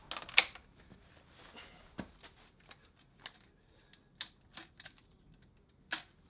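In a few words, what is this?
rifle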